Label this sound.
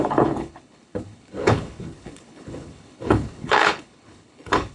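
knocking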